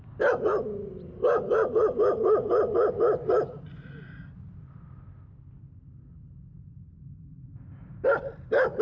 Landscheid, Tandel, Luxemburg - Landscheid. Am Klousterfeld, old yard dog
Beim Gang durch die Ortschaft an einem milden, leicht windigem Sommertag. Der Klang des Bellens eines alten Hofhundes.
Walking through the village on a mild windy summer day. The sound of an old yard dog barking.
7 August 2012, ~15:00